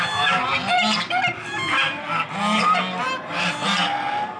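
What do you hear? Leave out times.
Flock of white domestic geese honking, many short calls overlapping and repeating throughout.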